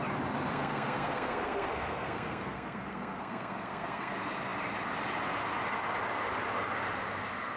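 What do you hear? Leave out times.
NS Sprinter Lighttrain (SLT) four-car electric multiple unit passing: a continuous rolling and running noise that swells and fades in waves.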